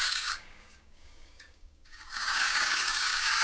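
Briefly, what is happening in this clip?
Steel hand trowel sweeping across freshly poured wet concrete, smoothing and finishing the surface.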